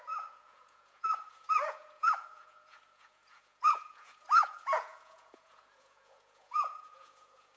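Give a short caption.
Hunting dog barking on the chase of a wild boar: more than a dozen sharp barks in uneven bunches, each trailing off with a ringing tail.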